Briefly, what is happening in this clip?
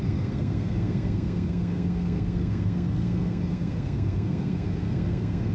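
Boeing 737-700's CFM56-7B turbofan engines heard inside the cabin on approach: a steady drone with a low hum, holding at an even pitch and level.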